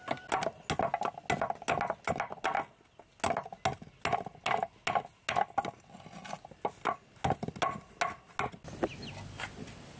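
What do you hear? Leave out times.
Machete striking short sections of green bamboo on a stone slab.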